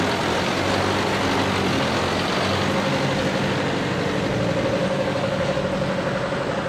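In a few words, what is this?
tractor engine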